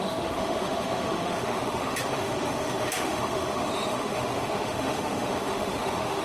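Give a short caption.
Automatic mini-bread baking machine running: a steady mechanical hum with scattered sharp metal clicks.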